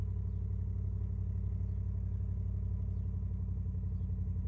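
Exhaust of a 2019 Ram 1500 Rebel pickup truck idling steadily after a cold start, a low even pulsing from the twin tailpipes.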